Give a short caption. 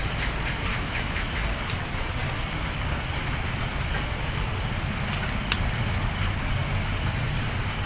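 Night insects chirping in steady pulsed trains over an even hiss of rain.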